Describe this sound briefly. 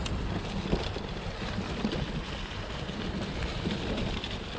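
Mountain bike (2021 Gravity FSX Comp) rolling over dry fallen leaves on a dirt trail: a steady rustling crackle of tyres through the leaf litter.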